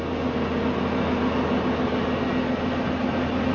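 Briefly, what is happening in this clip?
Cab noise of a 2005 Country Coach Inspire diesel motorhome driving at highway speed: steady road and tyre noise with a low steady hum.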